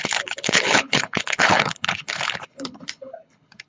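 Foil wrapper of a football trading-card pack crinkling and tearing as it is ripped open: a dense run of crackles for about two and a half seconds, then a few light ticks as the cards are handled.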